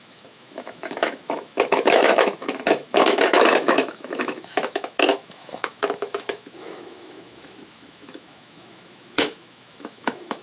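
Plastic toys and a plastic shape-sorter jar being handled by a baby: a run of clattering and rattling in the first half, then one sharp click about nine seconds in and a few light taps after it.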